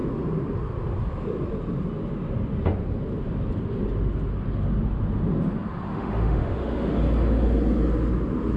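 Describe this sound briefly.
Road traffic on a busy multi-lane street: cars passing in a steady wash of noise.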